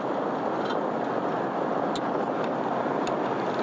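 Steady road and engine noise inside a moving van's cab, a loud, even rush with a few faint ticks.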